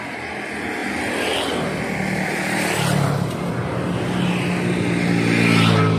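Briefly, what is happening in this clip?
A motor vehicle's engine getting steadily louder as it draws near, with rushing swells of passing noise.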